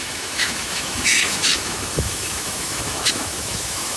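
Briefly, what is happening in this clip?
Steady hiss of cross-country skis gliding over snow.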